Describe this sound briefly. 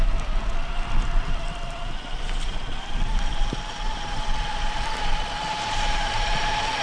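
Traxxas TRX-4 Sport RC crawler with a HobbyWing XeRun sensored brushless motor, its motor and gears whining as it drives through mud and puddles. The pitch rises and falls with the throttle.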